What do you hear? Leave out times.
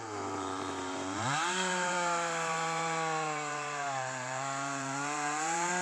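Two-stroke gasoline chainsaw running at high revs while cutting through a thick tree trunk, its pitch wavering as the chain bites into the wood.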